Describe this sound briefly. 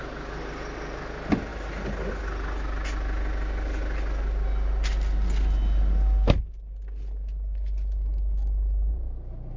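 2005 Kia Sportage engine idling steadily with a low rumble, heard from outside the vehicle.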